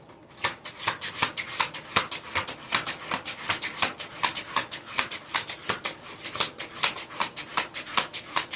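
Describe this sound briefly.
A deck of tarot cards being shuffled by hand, a fast run of crisp card slaps and rustles.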